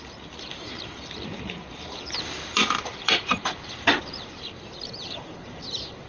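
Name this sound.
rooster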